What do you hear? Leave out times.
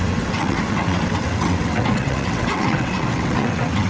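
Hitachi Zaxis 210F excavator's diesel engine running steadily under load, while its steel bucket scrapes and knocks against large rocks, with repeated stone-on-metal clatters and a few louder knocks.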